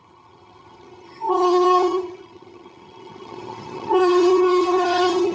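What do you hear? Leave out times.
Indian express train passing at speed.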